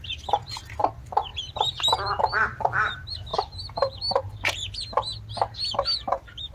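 A hen clucking in short, regular notes, about three a second, while her chicks peep in high chirps all around her.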